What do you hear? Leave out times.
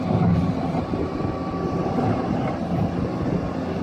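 Liebherr R 966 crawler excavator working: its diesel engine runs steadily under load while the bucket digs and scrapes through rocky soil. Stones and the steel bucket knock now and then.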